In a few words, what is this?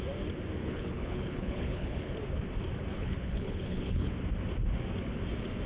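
engine hum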